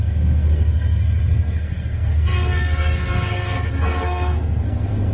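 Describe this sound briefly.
Diesel-electric locomotives of a coal train rumbling loudly as they approach.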